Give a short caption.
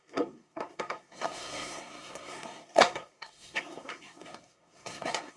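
Light handling sounds of a child's hands working play-doh among toys: scattered rustles and small clicks.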